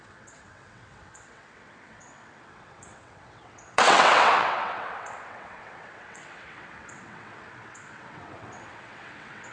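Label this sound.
pistol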